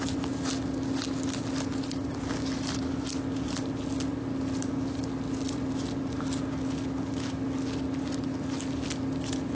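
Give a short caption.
A rabbit chewing and tearing fresh mulberry leaves.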